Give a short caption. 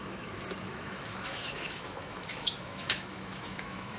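A person eating braised soft-shell turtle by hand, gnawing and sucking at a piece of the shell.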